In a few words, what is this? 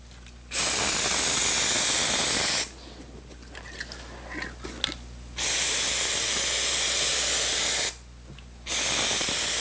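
aerosol spray can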